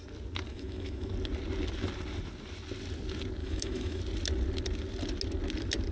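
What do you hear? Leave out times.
Bicycle riding on a paved road: steady wind rumble on the microphone and tyre hum on the asphalt.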